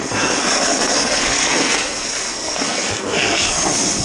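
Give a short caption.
Snowboard sliding and scraping over packed snow, the rushing noise swelling and easing in surges, mixed with wind on the microphone.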